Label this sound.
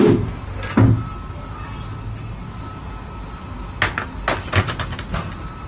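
drill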